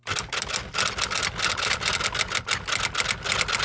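Typewriter keys striking in a fast, even run of sharp clacks, about seven a second, starting just after the beginning, as the typing sound of an intro title card.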